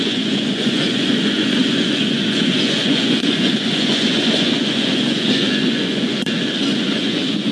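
Freight cars of a double-stack intermodal train rolling past, a steady, even rumble of wheels on rail.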